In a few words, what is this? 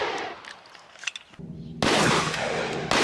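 pistol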